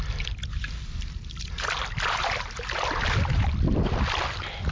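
Water splashing and dripping in irregular bursts as a gill net is hauled in by hand, over a steady low rumble of wind on the microphone.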